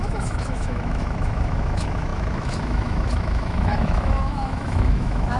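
Wind buffeting a phone microphone outdoors: an uneven low rumble throughout, with faint voices now and then.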